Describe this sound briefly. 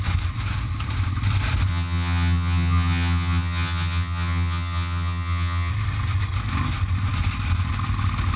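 Cruiser motorcycle engine running steadily at cruising speed, heard from on the bike, with constant wind and road noise over it.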